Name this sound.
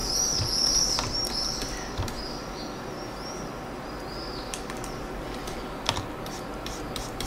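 computer mouse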